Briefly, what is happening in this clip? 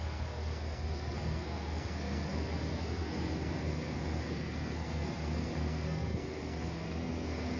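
Diesel multiple-unit trains running past and into a station platform.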